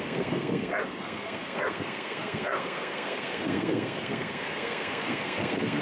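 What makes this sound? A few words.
dog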